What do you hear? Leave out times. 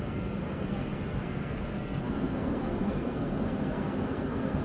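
Steady low rumble and hum of a busy railway station hall.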